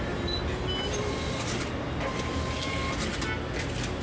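Card terminal's receipt printer running, printing the card-payment receipt.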